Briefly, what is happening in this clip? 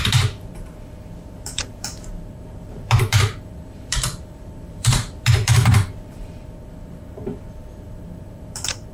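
Typing on a computer keyboard in short bursts of key presses with pauses between them, as values and a name are entered into form fields.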